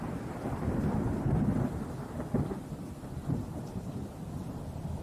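Rolling thunder with rain, loudest between a half and two and a half seconds in with a few sharp cracks, then slowly dying away.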